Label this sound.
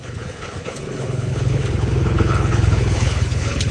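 engine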